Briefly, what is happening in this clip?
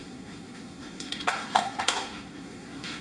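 Scattered metal clicks, taps and knocks of a compression-gauge hose and its fitting being unscrewed from one cylinder and fitted to the next on a bare diesel engine.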